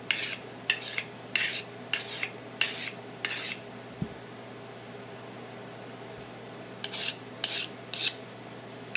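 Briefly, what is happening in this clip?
Steel throwing-knife blade stroked against a handheld sharpening plate.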